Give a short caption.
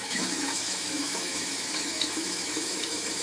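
Bathroom sink tap running steadily into the basin during face washing.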